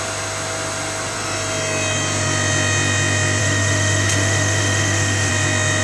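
Scrap vehicle-lift hydraulic pump, run by an electric motor on a VFD, working under load as the press ram builds pressure on an 18 mm steel plate. It hums steadily, grows louder a second or two in, and a high whine joins and holds. There is a single tick midway.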